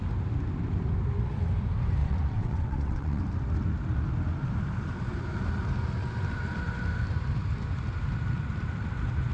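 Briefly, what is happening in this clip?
LEGO 9V train running on 9V metal-rail track: a steady low rumble and rattle of the wheels and motor.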